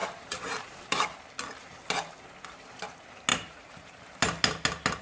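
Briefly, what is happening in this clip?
Metal spoon stirring and scraping thick carrot halwa around a saucepan as it fries in ghee, with irregular scrapes and knocks against the pan.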